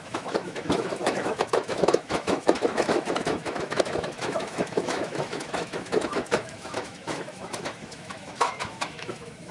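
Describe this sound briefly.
Irregular sharp clicks and clacks of hand tools working on an aluminium wing skin during flush riveting, with clecos and rivets being handled along the leading edge.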